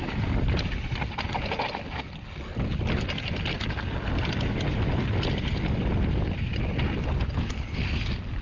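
Wind buffeting the microphone over the crunch and clatter of tyres on loose slate, with a hardtail mountain bike rattling on a rough descent: a steady rumble dotted with many sharp clicks.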